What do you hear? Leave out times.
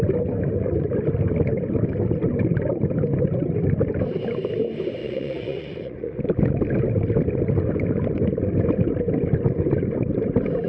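Scuba diver breathing through a regulator underwater.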